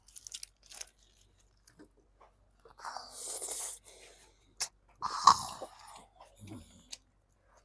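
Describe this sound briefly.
Close-miked mukbang eating.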